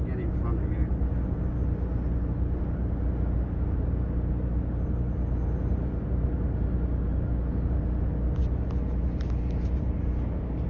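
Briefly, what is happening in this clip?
Inside a lorry cab on the move: a steady low drone of the diesel engine and road noise, with a constant hum.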